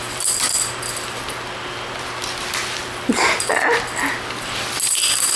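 A kitten batting at a rocking cat toy: the ball on the wire arch rattles and jingles in bursts, near the start and again about five seconds in, while the plastic rocker moves on the wood floor with a few short squeaks.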